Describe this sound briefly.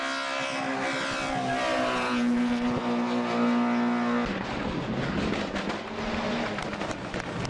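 Competition cars driven hard on a tarmac hillclimb, one after another.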